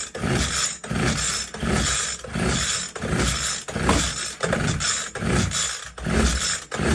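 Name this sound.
pull starter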